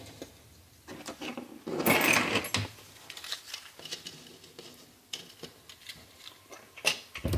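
Handling noise: scattered small clicks and knocks, a louder rustle about one and a half seconds in, and a low thump near the end as a hand comes close to the microphone.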